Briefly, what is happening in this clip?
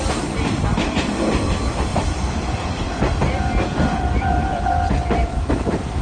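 JNR 185 series electric train running, a steady rumble from the wheels on the rails broken by frequent short knocks as the wheels pass over rail joints.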